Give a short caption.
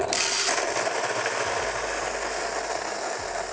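A few handling clicks.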